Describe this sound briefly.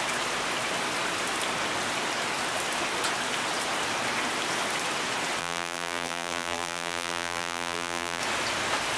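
Heavy rain falling steadily, a dense even hiss of drops hitting the ground.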